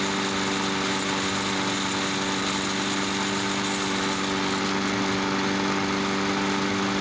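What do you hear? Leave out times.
Yard Man self-propelled mulching mower's small gas engine running at a steady speed.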